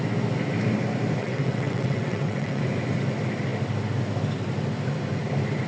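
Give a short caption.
A car driving through city traffic, heard from inside the cabin: steady engine and road noise.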